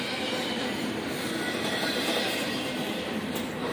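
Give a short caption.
Double-stack intermodal freight train rolling past.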